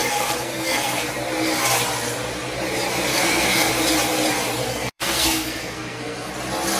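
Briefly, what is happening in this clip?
NASCAR Cup Series stock cars' V8 engines racing round the track: a loud, continuous engine drone that swells and eases a little as the cars pass.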